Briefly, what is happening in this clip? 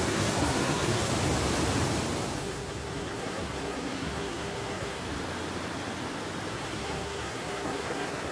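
Small waterfall pouring over boulders into a pool, a loud, steady rush of water.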